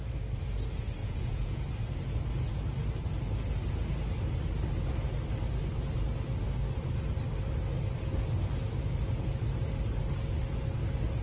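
Semi-truck at highway speed on a wet road, heard from inside the cab: a steady low engine drone mixed with tyre and spray noise, with a faint steady hum above it.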